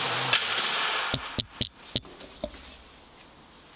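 Wallpaper being handled at the bottom of a wall corner: a loud rustle of paper for about a second, then five or six sharp clicks and taps in quick succession.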